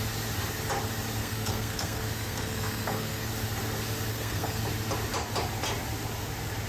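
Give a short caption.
Onion, tomato and green chilli masala frying in oil in a steel kadhai, a steady sizzle.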